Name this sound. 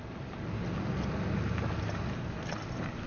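vehicle engine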